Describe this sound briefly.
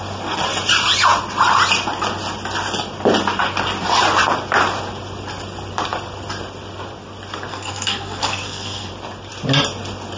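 Plastic packaging bag rustling and crinkling as it is handled, in irregular swishes with scattered light clicks and knocks.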